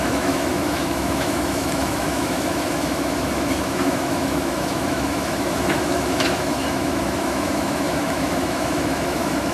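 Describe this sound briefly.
JCB backhoe loader's diesel engine running steadily under load as the backhoe digs landslide dirt, with a few sharp knocks of the bucket against rock.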